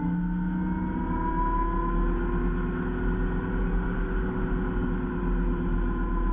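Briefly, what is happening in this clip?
Zero SR electric motorcycle's drive motor whining while riding.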